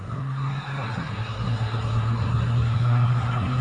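A steady low motor rumble that slowly grows louder, like an engine running nearby.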